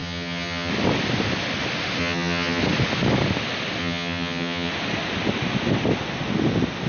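Gokak Falls in full flood, a wide waterfall of muddy water pouring over a rock ledge with a steady rushing noise. Gusts of wind buffet the microphone now and then, adding brief low rumbles.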